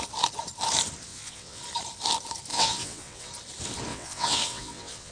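Hand sickle cutting green grass: several short, crisp rasping cuts through the stems at uneven intervals.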